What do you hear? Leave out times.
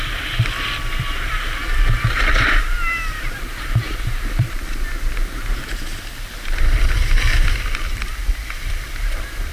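Wind buffeting the microphone of a body-worn action camera on a descent down a ski run.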